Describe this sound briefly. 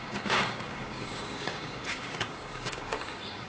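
Plastic blender jar and lid being fitted and locked onto the base: a few sharp plastic clicks and knocks.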